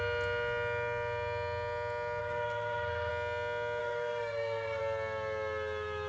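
Hurricane rotating outdoor warning siren sounding a loud, steady multi-note tone. About four seconds in, the pitch starts to slide down as the siren winds down.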